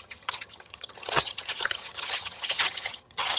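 Clear plastic packet of diamond-painting drill bags crinkling and rustling as it is handled and laid flat, with one sharper tick a little under one and a half seconds in.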